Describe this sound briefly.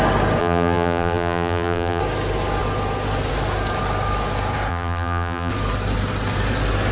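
Tractor with a vibrating roller running over crushed brick and concrete rubble, compacting it: a steady low drone from the vibrating drum under the tractor's diesel engine.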